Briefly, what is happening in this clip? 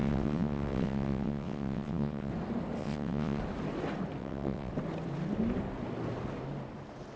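Twin outboard engines on a fast boat running hard, their pitch swinging up and down several times as the hull leaves and hits the waves, with water spray.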